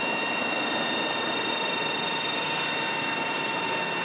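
Steady outdoor background noise beside a road, with a high, even whine held over it.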